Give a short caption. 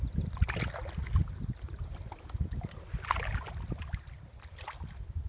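Kayak paddle strokes: the blade swishing and splashing into calm river water at an uneven pace.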